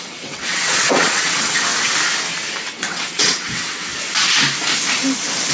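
Small toy doll stroller being pushed over a wooden floor: a faint, steady rustling hiss broken by a few light knocks, the sharpest about three seconds in.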